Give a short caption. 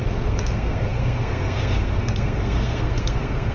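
Computer keyboard typing in irregular bursts of keystrokes, mixed with mouse clicks, over a steady low hum.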